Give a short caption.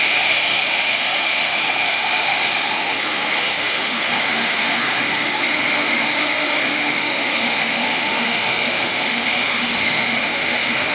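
M1325K3 CNC wood router and its dust extraction running steadily: a continuous high whine over a loud hiss.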